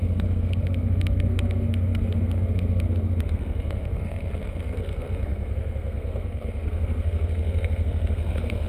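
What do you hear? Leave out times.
Motorcycle engine running steadily at low speed, heard from on the bike.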